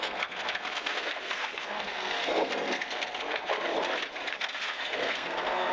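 Rally car at speed on a gravel road, heard from inside the cabin: the engine running under load, its note dipping and coming back a couple of times, over a dense rattle of loose gravel pelting the underbody and wheel arches.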